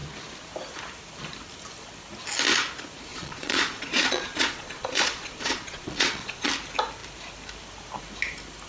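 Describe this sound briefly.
Close-up eating sounds of a man eating rice and kare-kare with his hands: chewing and mouth smacks in short, irregular clicks.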